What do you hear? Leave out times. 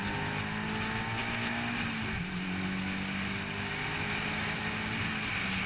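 A car driving at highway speed, engine and road noise picked up outside the body.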